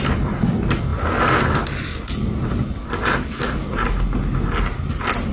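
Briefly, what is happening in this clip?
Small gold-coloured neodymium magnet balls clicking and snapping against each other as a chain of them is handled and folded into a flat sheet on a tabletop: irregular sharp clicks, with a couple of longer rattling runs.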